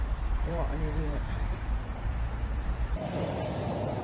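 Low, steady rumble of road traffic recorded on a phone at the roadside, with a few words of a voice about a second in. Near the end it cuts abruptly to a different recording: a steady, even hiss of roadway noise.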